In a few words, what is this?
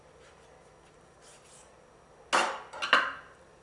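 chopping board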